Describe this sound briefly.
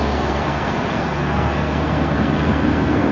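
VL10U two-section electric locomotive hauling a freight train of tank cars approaching, with a steady low hum over the noise of its wheels on the rails.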